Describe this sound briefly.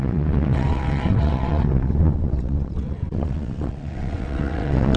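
Rally cars' engines revving hard on a tarmac special stage as they accelerate out of a hairpin, the note stepping up and down through gear changes.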